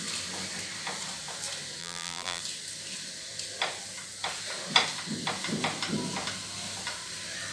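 Wooden spatula stirring and scraping mashed potato masala in a frying pan, over a faint frying sizzle. A run of sharper scrapes and taps comes in the second half.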